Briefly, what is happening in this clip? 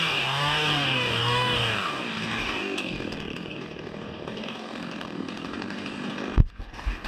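Stihl MS 362 two-stroke chainsaw cutting pine.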